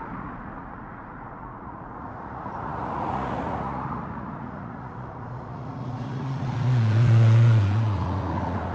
Soundscapes > Urban
AMBTraf Cars and Motorcycle
Cars and motorcylce passing left to right and right to left on a suburban road. Recorded on a Zoom H6e pointed at 90 degrees to the traffic flow.
cars, traffic, car, field-recording, motor, motorcycle, road, street